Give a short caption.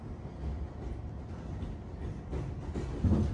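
New York City Subway L train running on the rails: a steady low rumble of wheels on track with scattered clacks over the rail joints.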